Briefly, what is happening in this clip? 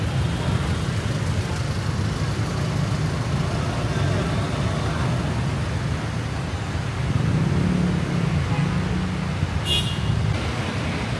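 City street traffic.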